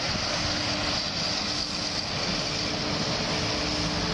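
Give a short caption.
Diesel articulated lorries on the road: one pulls past close by.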